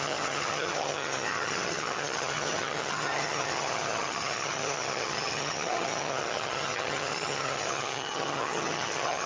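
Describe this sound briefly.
Several electric RC racing cars running laps on an indoor track, the high whine of their motors rising and falling as they speed up and slow down, echoing in a hall.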